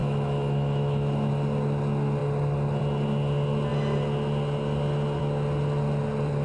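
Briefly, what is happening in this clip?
Yamaha 9.9 hp two-stroke outboard kicker motor running steadily at wide-open throttle, a loud, even drone that pushes the loaded boat.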